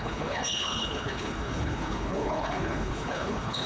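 Indistinct voices of passers-by and footsteps on a hard stone floor. A short high-pitched squeak comes under a second in, and a brief sharp ping comes near the end.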